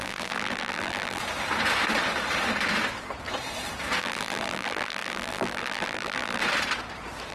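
Homemade compost trommel being turned by hand: compost tumbling and sifting inside the rotating half-inch hardware-cloth drum, in repeated uneven rustling bursts.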